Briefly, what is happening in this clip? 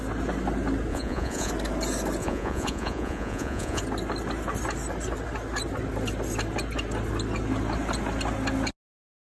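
Diesel engine of heavy earthmoving machinery running steadily.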